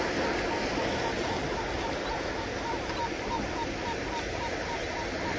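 Small waves on a calm sea washing onto the beach, a steady hiss of surf. A faint, short high chirp repeats about four times a second through it.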